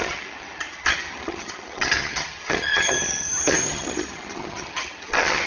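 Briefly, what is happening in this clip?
Scooter riding on concrete in a large indoor skatepark: irregular sharp clacks and thuds of landings and wheels hitting the ground.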